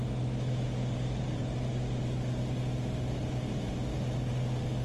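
Steady drone of a Beechcraft Baron B55's two six-cylinder Continental piston engines and propellers at climb power, heard inside the cockpit: a constant low hum with a wash of air noise over it.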